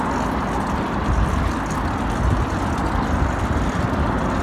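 Mountain bike rolling along a concrete path: a steady rumbling noise of knobby tyres on concrete mixed with air rushing past the microphone.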